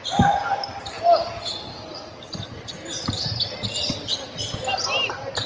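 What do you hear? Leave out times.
Basketball game sounds in a large, echoing gym: a ball bouncing on the hardwood court, sneakers squeaking now and then, and players and spectators calling out.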